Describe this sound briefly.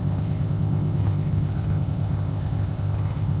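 Tiller-steered outboard motor running steadily under way, with water and wind noise as the skiff moves across flat water.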